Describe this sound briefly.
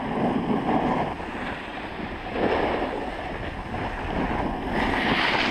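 Snowboard sliding and scraping over packed snow, with several louder scraping surges as the board's edge digs in to turn or brake. Wind rushes over the camera microphone throughout.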